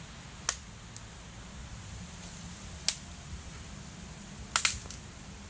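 Dry sticks and twigs snapping as firewood is broken off and pulled from brush: a few sharp cracks spread out, with a close cluster about four and a half seconds in, over a faint low rumble.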